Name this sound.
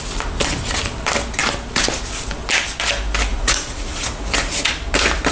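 playing cards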